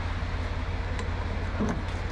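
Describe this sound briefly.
Semi truck's diesel engine idling steadily, with a few light metallic clinks as the trailer air-line gladhands are handled and coupled.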